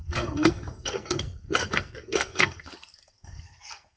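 A small single-cylinder diesel water-pump engine being cranked by hand: four strong rhythmic clanking strokes about one and a half a second, then weaker ones near the end. The engine has not yet caught and run.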